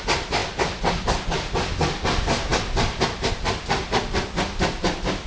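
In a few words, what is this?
steam locomotive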